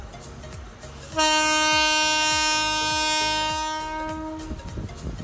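Sri Lanka Railways Class S11 diesel multiple unit sounding its horn: one long, steady blast that starts nearly one and a half seconds in and lasts about three and a half seconds.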